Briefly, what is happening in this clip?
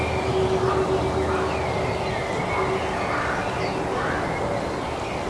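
Outdoor woodland ambience with songbirds.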